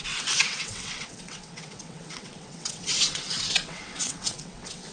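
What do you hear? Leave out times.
Construction paper being folded and creased by hand: faint rustling and sliding with short scrapes and clicks as the corners are brought to the centre and pressed flat.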